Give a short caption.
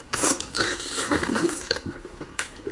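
A person eating, heard up close: biting into and chewing soft, saucy food, with frequent sharp wet mouth clicks and smacks.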